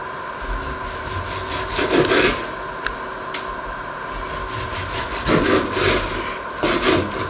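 Kitchen knife slicing a tomato on a wooden cutting board: three short bouts of sawing cuts, the first about one and a half seconds in and the last two close together near the end, with a few light taps between.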